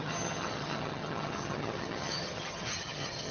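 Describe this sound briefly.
Freight cars of a long mixed freight train rolling past close by.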